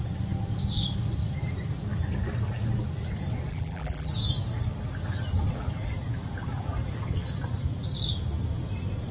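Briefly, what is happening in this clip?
Steady high-pitched insect drone.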